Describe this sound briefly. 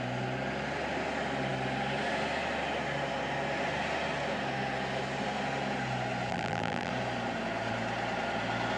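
Diesel engine of a loaded 1975 Dodge Bighorn logging truck running as the truck drives, its pitch shifting up and down.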